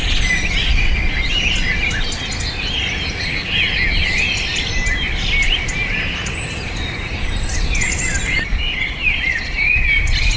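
Many small birds chirping at once in a dense, continuous chorus, over a low steady background noise.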